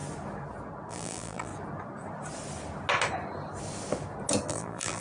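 Cloth being handled: soft scraping strokes of tailor's chalk marking fabric, then the folded, buckram-stiffened neck piece rustling as it is opened out, with three sharp crackles about two and a half, four and four and a half seconds in.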